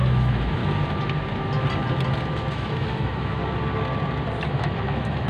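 Off-road vehicle's engine heard from inside the cab as it crawls along a rough plantation track. The engine revs unevenly, then settles to a steadier, quieter pull about half a second in, with scattered clicks and rattles from the body and palm fronds scraping against the windscreen.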